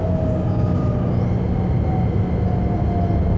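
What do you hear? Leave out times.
Keikyu New 1000 series train's Toyo IGBT-VVVF inverter and traction motors whining as the train slows for a station, heard inside the passenger car over the steady rumble of the running gear.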